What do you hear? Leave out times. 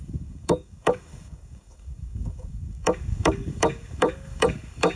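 Claw hammer driving nails into the corner of a 2x6 lumber raised-bed frame.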